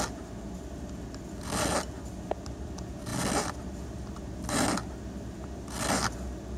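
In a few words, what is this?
hand file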